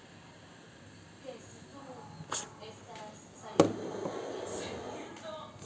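A person drawing on a Voopoo Drag Nano 2 pod vape with its airflow vent set to minimum: quiet at first with a faint click, then a soft breathy exhale of vapour lasting about two seconds, starting just past the middle.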